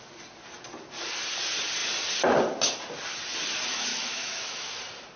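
A large whiteboard being slid aside across another board: a long rubbing scrape of about four seconds, with a knock and a click near the middle.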